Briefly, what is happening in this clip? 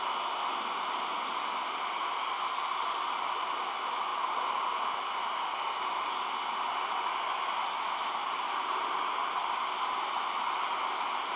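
Hair dryer running steadily on one setting, a constant hiss of blown air with a faint steady whine, heating clear vinyl so it can be stretched over a curved goggle lens.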